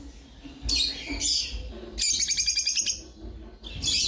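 Peach-faced lovebirds (lutino yellow-and-red birds) calling: two short, shrill calls about a second in, then a rapid chattering run of about ten notes lasting nearly a second.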